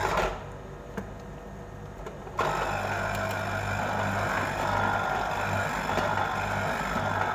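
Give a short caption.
Braun electric citrus juicer's motor running as an orange half is pressed onto its spinning reamer cone, a steady whirring hum.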